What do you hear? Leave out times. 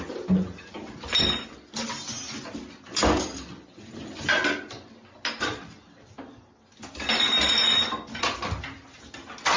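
Small household objects clattering as they are knocked over and land on hard surfaces: several separate knocks.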